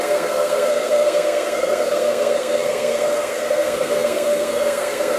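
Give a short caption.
Hand-held hair dryer running steadily, an even rush of air over a steady motor hum, drying a freshly washed, wet beard.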